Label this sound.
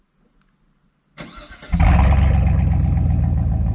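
truck exhaust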